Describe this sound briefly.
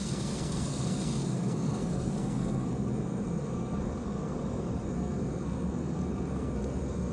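Car wash air dryers blowing on the car, heard from inside it.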